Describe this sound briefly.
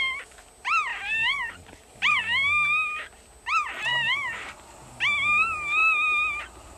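Newborn Cavalier King Charles Spaniel puppy crying: six high-pitched cries, each a quick rise and fall that settles into a held note, one after another with short gaps.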